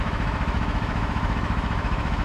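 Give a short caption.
Frontier OS27 bandsaw mill running steadily under its petrol engine while its band blade cuts along a Scots pine log.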